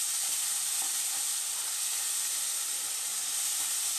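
Onion-tomato masala sizzling hard in a hot pan just after water has been poured onto the hot oil, with a spatula stirring through it. A steady, even hiss with steam rising.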